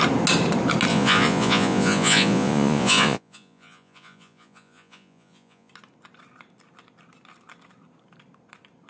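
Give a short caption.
A metal spoon scraping and clicking against a glass bowl as it stirs a thick, damp herbal paste.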